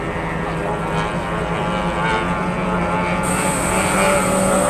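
Racing speedboat engine running at high revs with a steady, high whine, growing a little louder near the end as the boat comes closer.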